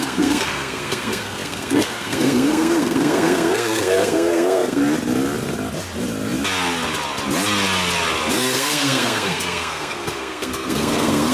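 Several off-road dirt bike engines revving at once, their pitches rising and falling and crossing each other.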